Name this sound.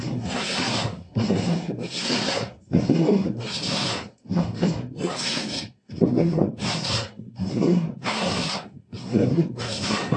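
hand plane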